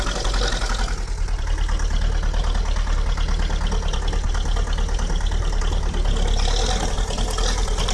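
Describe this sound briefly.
Zetor tractor's diesel engine running steadily, still cold just after a hard start at −23 °C.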